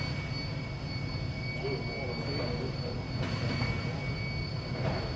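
Steady low machinery rumble filling a large hangar, with a thin steady high-pitched tone held over it.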